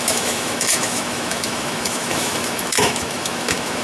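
A few small, sharp metallic clicks as a piston ring is worked into its groove on an MGB piston by hand, the loudest click just before three seconds in.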